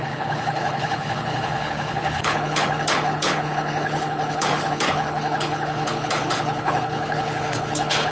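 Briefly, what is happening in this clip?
Steady hum of workshop machinery with scattered light metallic clicks and taps from tools being handled.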